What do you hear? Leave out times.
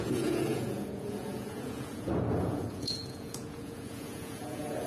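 Light handling sounds at an analytical balance.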